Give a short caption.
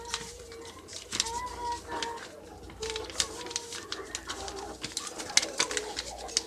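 Paper crinkling and crackling as a sheet is folded and creased by hand, in many short sharp crackles. A soft wavering pitched hum sounds underneath in drawn-out notes.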